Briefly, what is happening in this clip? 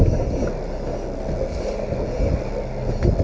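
Small fishing boat's outboard motor running steadily, mixed with wind buffeting the microphone and water against the hull.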